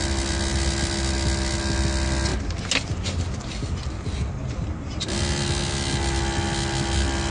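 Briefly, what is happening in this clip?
Pickup truck engine idling, heard inside the cab as a steady hum.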